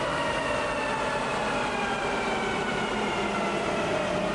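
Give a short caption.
Hyundai Genesis Coupe 2.0T's turbocharged four-cylinder running on a loaded chassis dyno.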